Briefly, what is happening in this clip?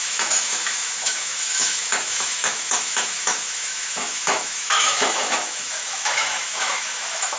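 Onion, garlic, ginger and chilli paste sizzling in hot mustard oil in a kadhai while being stirred, the sizzle growing gradually quieter.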